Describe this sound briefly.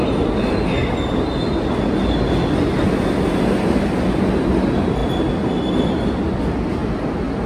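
New York City subway trains running through an underground station: a steady rumble and rattle of steel wheels on the track, with high-pitched wheel squeal at times.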